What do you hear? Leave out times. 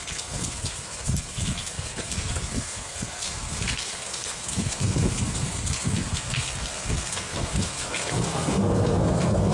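Rain pattering steadily in a thunderstorm.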